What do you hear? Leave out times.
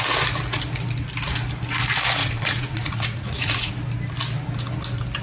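A small wrapper crinkling as it is handled, in irregular crackles.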